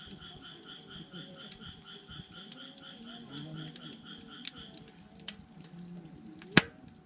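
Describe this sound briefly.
Wood campfire crackling faintly.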